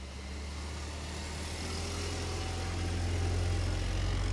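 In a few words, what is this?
car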